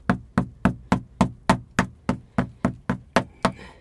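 Rapid, evenly spaced knocks of a hand-held tool chipping into a hard adobe brick wall, about three to four strikes a second. The strikes stop near the end, followed by a short scrape.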